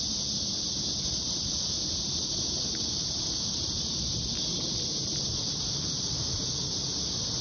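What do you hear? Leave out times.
Dense, unbroken cicada chorus: a steady high-pitched hiss, with a low rumble of wind and handling on the phone's microphone underneath.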